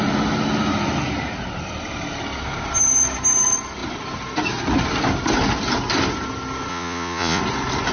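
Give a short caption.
Peterbilt 520 garbage truck with a Bridgeport Ranger automated side-loader pulling up.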